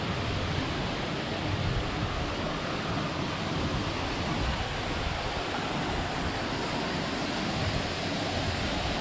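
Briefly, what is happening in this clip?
Waterfall heard up close, near enough to throw spray: a steady, unbroken rush of falling water.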